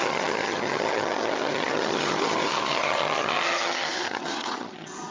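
Loud motorcycle engine running hard on the drag strip, its note sliding down as the bike goes past about four seconds in, then fading a little.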